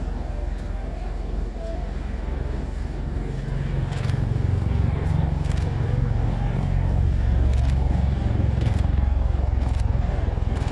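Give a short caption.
CV-22 Osprey tiltrotor flying a demonstration pass.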